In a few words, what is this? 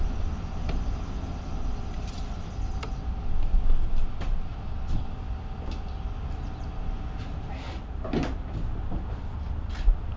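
door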